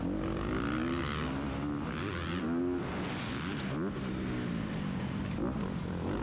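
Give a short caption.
Motocross dirt bike engine heard close up from the rider's helmet, revving up and dropping off again and again as the bike races around a dirt track.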